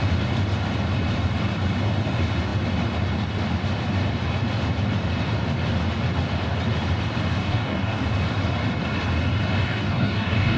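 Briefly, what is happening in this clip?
Sulzer-engined 060-DA (LDE2100) diesel-electric freight locomotive passing.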